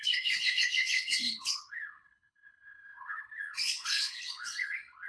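White-rumped shama (murai batu) singing: a fast run of repeated notes, then a long steady whistle about one and a half seconds in, then varied warbled phrases.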